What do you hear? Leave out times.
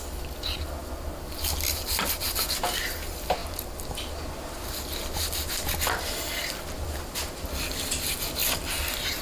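A knife slicing through a grilled steak on a wooden cutting board.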